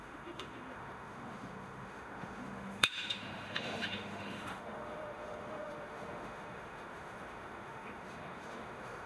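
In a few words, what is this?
baseball catch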